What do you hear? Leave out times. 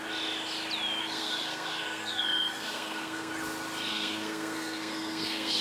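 Songbirds chirping, with a few short calls that sweep down in pitch, over a steady low hum.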